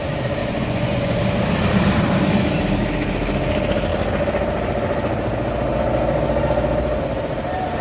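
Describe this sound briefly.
Steel coil cut-to-length line running: a steady machine hum from the leveller and its drives as steel plate feeds over the rollers.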